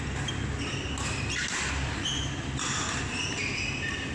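A badminton rally: two sharp racket-on-shuttlecock hits about a second apart, with short high squeaks of court shoes on the mat in between, over the steady low hum of a sports hall.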